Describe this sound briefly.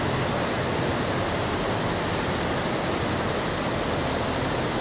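Many multi-head computerised embroidery machines running together on a factory floor make a loud, steady, dense mechanical clatter.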